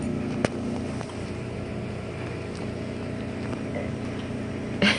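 Two cats play-fighting on a rug: soft scuffling with a single sharp tap a little over half a second in and a short, louder burst of noise near the end.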